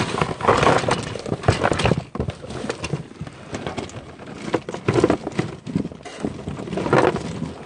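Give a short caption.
A cardboard toy box being pulled out of a heap of gold coins and handled, the coins clinking and sliding and the box rustling and scraping in irregular bursts.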